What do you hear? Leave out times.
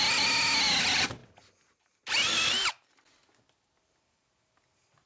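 Ryobi P251 brushless cordless drill in drill mode boring a spade bit through a wooden board.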